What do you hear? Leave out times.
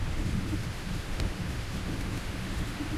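Steady rain falling, with drops ticking close by and a low rumble underneath.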